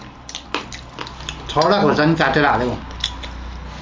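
Metal spoons clinking and scraping against plates while scooping chatpate, a scatter of short sharp clicks. A person's voice sounds for about a second in the middle.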